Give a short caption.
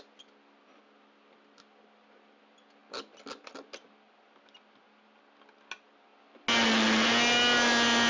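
Oscillating multi-tool plunge-cutting into a satellite-dish LNB shell.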